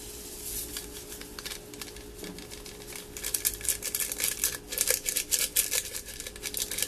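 A drink-mix sachet crinkling and being shaken as powdered strawberry drink mix pours from it into a plastic blender jug: quick small crackles, growing denser about three seconds in. A faint steady hum runs underneath.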